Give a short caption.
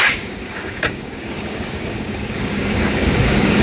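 Shop fans running as a steady drone.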